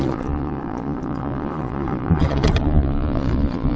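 Bow-mounted Minn Kota Ultrex electric trolling motor humming steadily on a bass boat, with low wind rumble on the microphone and a few light clicks about two and a half seconds in.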